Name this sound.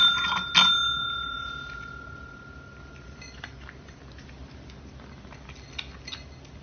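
call bell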